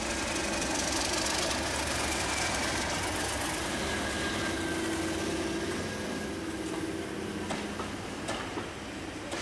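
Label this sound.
diesel locomotive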